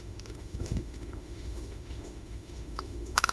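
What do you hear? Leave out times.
Hedgehogs chewing and crunching dry food from a bowl up close: irregular small crunches and clicks.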